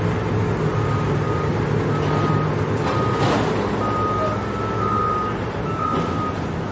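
A truck's reversing alarm beeping at a single high pitch over the low, steady running of a heavy vehicle's engine, with two brief louder noises, one about halfway and one near the end.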